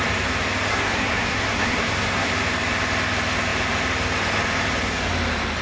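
Mercedes-Benz 2628 K 6x4 tipper truck's diesel engine idling steadily, a little quieter near the end.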